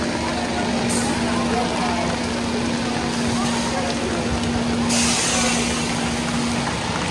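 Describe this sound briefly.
Steady hiss of heavy rain on a wet city street.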